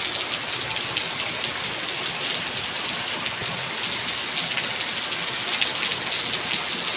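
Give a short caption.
Heavy rain pouring steadily onto a paved road and puddles, an even hiss of drops.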